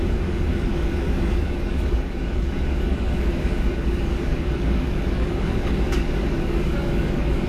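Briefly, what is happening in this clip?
Inside the cabin of a Boeing 737-800 rolling out after landing: a steady low rumble from its CFM56 engines and its wheels on the runway, with a faint steady hum.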